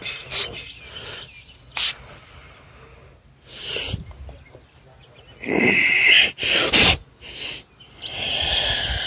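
Handling noises: a few sharp clicks, short breathy rushes of air, and one loud thump about seven seconds in.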